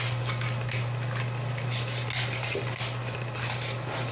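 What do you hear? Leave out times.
Two-piece plastic case being pressed and snapped onto an iPhone 3G: irregular light clicks and plastic rubbing, over a steady low hum.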